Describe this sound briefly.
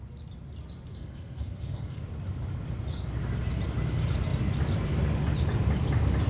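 Diesel locomotive hauling a passenger train approaching, its low rumble building steadily louder, with many short high chirps of birds above it.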